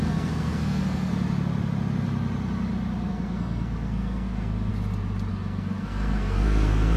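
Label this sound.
car engine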